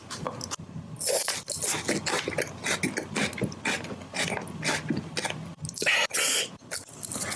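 Close-miked mouth sounds of crunching and chewing a KitKat wafer bar: irregular crisp crunches with wet mouth noises, two louder crunches about a second in and about five and a half seconds in.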